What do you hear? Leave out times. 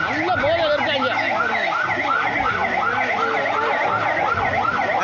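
Emergency vehicle siren on a fast yelp.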